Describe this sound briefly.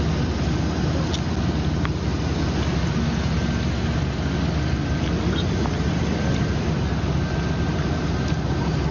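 SUV engines idling steadily, with voices talking faintly in the background.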